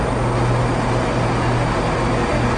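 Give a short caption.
Class 57 diesel locomotive running as it approaches under power hauling tank wagons: a steady low engine drone, growing slowly louder.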